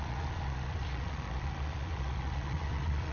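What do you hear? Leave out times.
2016 Range Rover Sport SVR's 5.0-litre supercharged V8 idling steadily.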